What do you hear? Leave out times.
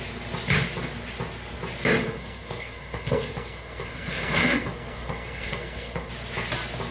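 Kitchen knife knocking on a plastic cutting board while tomatoes are cut.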